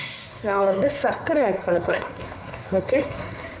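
A kitchen utensil is set down with a single sharp clink near the start, followed by a voice speaking briefly and light handling noise around a steel cooking pot.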